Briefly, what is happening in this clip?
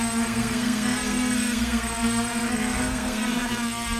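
DJI F550 hexacopter's six brushless electric motors and propellers, heard from on board, buzzing steadily, the pitch wavering up and down as the throttle changes.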